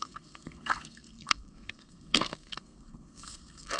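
Hands sloshing and splashing in shallow muddy paddy water while groping through the mud for snails: a run of short, irregular splashes and drips.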